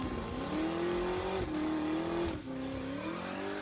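Ford Coyote V8 held at high revs during a burnout, the pitch wavering up and down as the throttle is worked and the tyres spin.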